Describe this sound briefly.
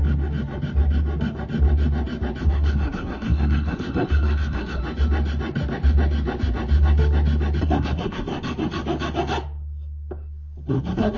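Flat metal file rasping back and forth on a zebrawood carving-tool handle in quick repeated strokes.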